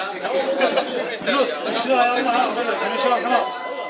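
Several men's voices talking over one another in casual chatter; no drumming is heard.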